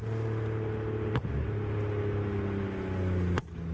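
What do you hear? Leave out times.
Nissan Skyline R34 GT-R's tuned RB26DETT twin-turbo straight-six, with a 3-inch exhaust, accelerating hard. The revs climb in three pulls, each cut off by a sudden drop at the shift. After the third, the engine settles to a steadier note that slowly falls as the car slows.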